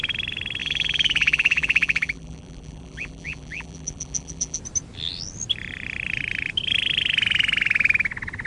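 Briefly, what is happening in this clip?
Domestic canary singing.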